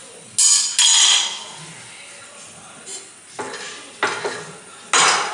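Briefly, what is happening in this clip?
Metal knocks and clanks, about ten in uneven groups, each ringing briefly: a steel crankshaft assembly being worked in a steel press fixture.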